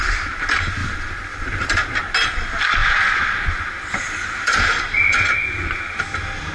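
Hockey skates and sticks clacking and knocking against the boards and bench as a player comes off the ice into the players' bench, the loudest knock about four and a half seconds in. A short high steady tone follows right after it, under a second long.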